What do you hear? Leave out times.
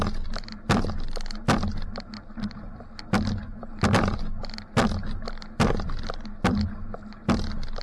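Outrigger canoe paddle strokes at sprint pace.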